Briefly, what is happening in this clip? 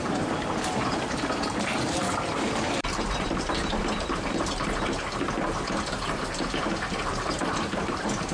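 Meltwater from thawing snow trickling and gurgling, with scattered sharp drips.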